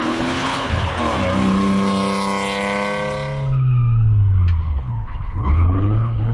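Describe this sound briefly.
Several rally cars race past one after another at full throttle. Their engines rev high, drop back at gear changes and climb again. The pitch swoops down sharply as each car goes by.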